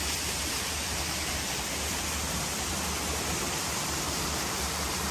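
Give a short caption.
Steady rush of water tumbling over rocks in a shallow stream.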